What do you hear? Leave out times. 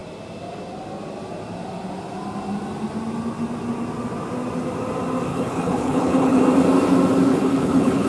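Lausanne M2 rubber-tyred metro train running out of the tunnel and passing.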